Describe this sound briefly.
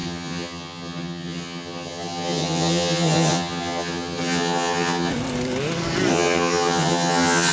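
Motocross dirt bike engines revving up and down as bikes ride by on the track, with two loud passes.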